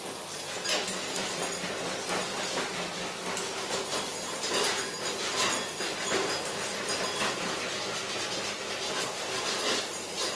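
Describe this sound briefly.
A small homemade robot toy rattling and clattering fast over a hard floor and against metal pots, with dense clicking and clinking.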